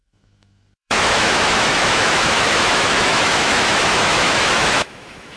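Television static hiss, loud and even, starting suddenly about half a second in and cutting off abruptly about four seconds later, leaving faint room background.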